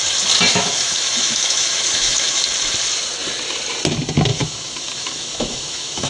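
Chicken and breadfruit curry in coconut milk sizzling in a pan, a steady high hiss. Knocks about half a second in, then a cluster from about three and a half seconds in, the loudest near the end, as a glass lid is set on the pan; the sizzle is quieter once the lid is on.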